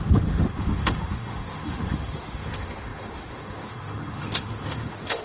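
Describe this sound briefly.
Boat motor idling with a steady low rumble, broken by a few sharp knocks and clicks.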